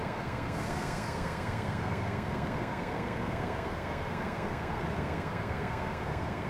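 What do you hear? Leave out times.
Steady, fairly loud mechanical hum and hiss with no speech.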